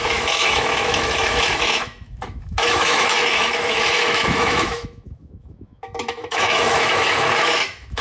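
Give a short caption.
Cordless drill with a gold drill bit boring out a pilot hole in an aluminium gate post for the lock. It runs in four spells with short pauses between them.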